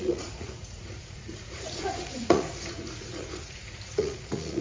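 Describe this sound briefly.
Wooden spatula scraping and knocking against a metal wok as egg is stir-fried, each stroke leaving a short metallic ring, over a steady sizzle of the frying egg.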